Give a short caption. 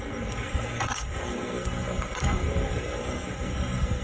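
Metal clicks and clinks from a steel multitool and a loose metal pin being handled: about four sharp strikes, the first two leaving a brief ring, with dull handling thuds in between.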